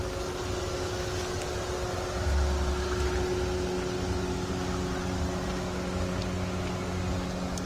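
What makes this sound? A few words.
machine hum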